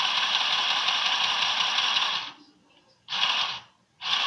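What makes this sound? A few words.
sewing machine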